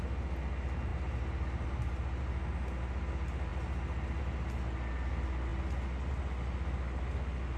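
Heavy tree-removal machinery running: a steady low diesel engine drone with a fast even throb and a faint hum above it.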